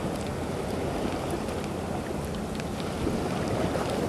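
Steady low rush of wind on the microphone mixed with calm sea water lapping, with a few faint ticks over it.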